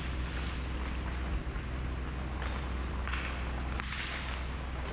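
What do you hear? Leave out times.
Roller hockey play on a sport-court rink: a steady low rumble with the rolling and scraping of skates, and sharp clacks of stick and puck.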